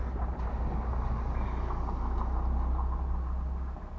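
A motor vehicle's engine rumbling low and steady, growing louder through the middle and easing off near the end.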